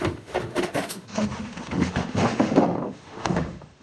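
Objects being handled and moved about on a table during setup: a rapid series of knocks, clicks and clatters.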